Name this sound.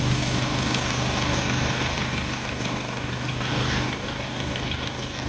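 car engine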